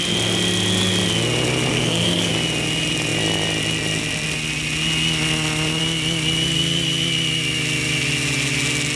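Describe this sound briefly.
Quadcopter's four brushless motors (NTM Prop Drive 900KV) spinning 10x4.5 propellers, heard up close from a camera on the frame.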